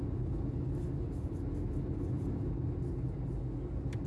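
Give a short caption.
Steady low rumble of a moving vehicle travelling along a road: engine, tyre and wind noise, even throughout.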